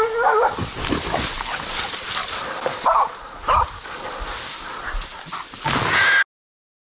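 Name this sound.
dog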